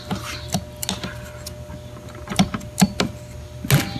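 Scattered clicks and knocks of a screwdriver and rubber belt against a metal pulley as the pulley is spun by hand to work the belt on, with one sharp knock near the end standing out.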